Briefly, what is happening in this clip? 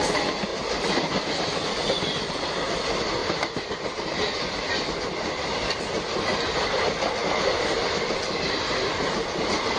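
Express train hauled by a WAP-7 electric locomotive passing at speed on the adjacent track: a steady rush of coaches with the clickety-clack of wheels over rail joints.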